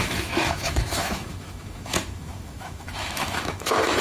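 Pages of a paperback picture book being turned by hand: a few short paper rustles and flips, the loudest a page turning near the end.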